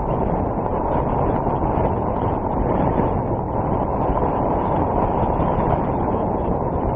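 Wind blowing across the microphone: a steady, low rushing noise that does not let up.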